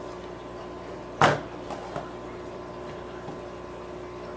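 A single sharp knock about one and a half seconds in, over a steady hum.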